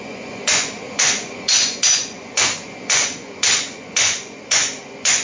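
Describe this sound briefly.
A hand hammer strikes the red-hot end of a twisted steel bar on an anvil, drawing it out to a taper.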